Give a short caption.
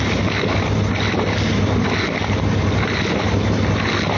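Strong wind buffeting a phone microphone outdoors: a loud, steady rushing noise over a constant low hum.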